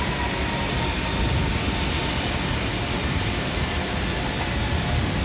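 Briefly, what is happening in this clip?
An emergency-vehicle siren wails.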